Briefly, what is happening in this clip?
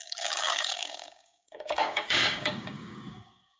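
A run of kitchen sounds.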